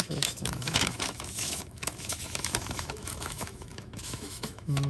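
Paper instruction manual being unfolded and turned over by hand, crinkling and rustling in quick irregular bursts, busiest in the first few seconds and thinning out after.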